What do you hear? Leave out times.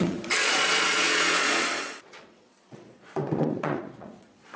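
Chipboard floor sheets being handled, slid and dragged over the timber floor and trestles: a run of irregular scrapes and rubs.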